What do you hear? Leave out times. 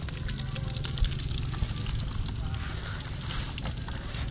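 Catfish frying in hot oil in a metal wok over a wood fire: a steady sizzling hiss with many small crackling pops.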